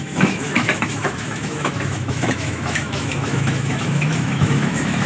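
Large knife chopping and cutting leather jacket fish on a wooden chopping block, sharp knocks at irregular intervals, most of them in the first half. From about halfway a low engine hum rises underneath and becomes the loudest sound.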